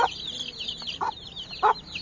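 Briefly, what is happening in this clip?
Young chicks peeping continuously in short high, falling chirps.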